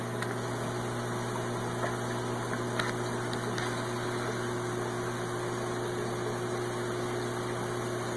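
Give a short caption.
Steady low electrical hum of a reef aquarium's pumps.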